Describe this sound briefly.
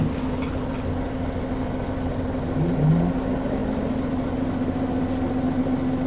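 Scania L94UB bus's 9-litre five-cylinder diesel engine running at an even, steady speed, a constant drone that holds its pitch.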